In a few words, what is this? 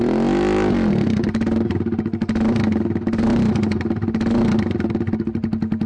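motorcycle engine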